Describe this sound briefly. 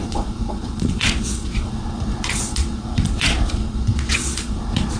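Diamond painting drill pen tapping: sharp, irregular clicks as resin drills are picked up from the plastic tray and pressed onto the sticky canvas, with a faint steady hum behind.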